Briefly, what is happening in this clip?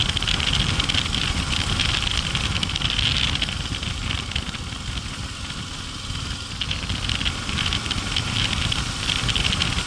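Yamaha Ténéré 700's parallel-twin engine running at low speed on a gravel track, with many small clicks and rattles from the tyres over loose stones.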